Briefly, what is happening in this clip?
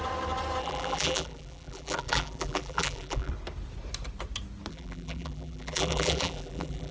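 Sharp GF-7500Z cassette deck's piano-key transport buttons and eject door clacking and clunking as they are pressed, latched and released, in scattered single clicks and short clusters.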